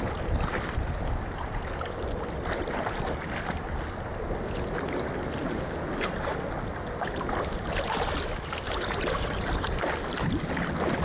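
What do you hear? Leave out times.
Choppy seawater sloshing and lapping right at the microphone, with wind on the microphone and frequent small splashes and knocks as a net is pulled through the water.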